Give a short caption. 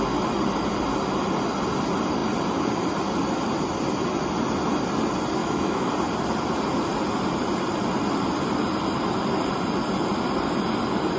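Gas torch flame burning with a steady hiss.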